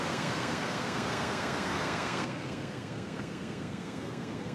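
Ocean surf breaking on a beach: a steady rushing noise that drops a little and loses some of its hiss about two and a half seconds in.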